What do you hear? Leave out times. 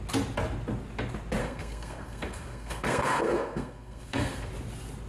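Ceiling return-air vent grille and its air filter being handled as the filter is fitted: several clicks and knocks.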